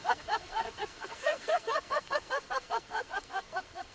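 Women laughing heartily: a rapid run of high 'ha-ha' bursts, about five a second, trailing off near the end.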